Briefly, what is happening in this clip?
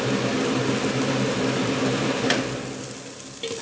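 Diced onion and green bell pepper sizzling in hot oil in an aluminium stockpot, stirred with a wooden spatula that clicks and scrapes against the pot.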